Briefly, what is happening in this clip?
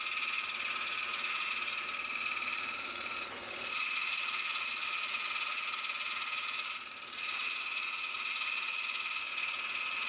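Scroll saw with a fine number 2 blade cutting thin brass sheet backed by wood: a steady, high mechanical buzz broken by a few brief pauses.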